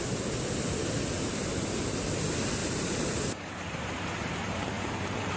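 Fast, muddy floodwater rushing in a torrent: a steady, loud roar of water. About three and a half seconds in it cuts off suddenly to a quieter, steady background noise.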